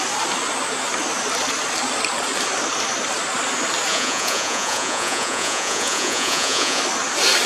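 Steady outdoor rushing noise, like running water or wind through trees, with a continuous high whine above it that swells and dips every second or two. A brief, sharper, louder sound comes near the end.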